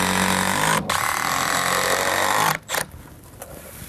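Cordless drill-driver running steadily at an even pitch as it drives a long screw into a timber batten, with a brief break about a second in; it stops sharply near three seconds in.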